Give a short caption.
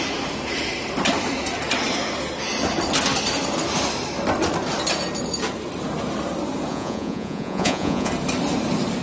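Metal stud and track roll forming machine running: a steady mechanical noise with frequent, irregular sharp metallic clanks and knocks of steel on steel.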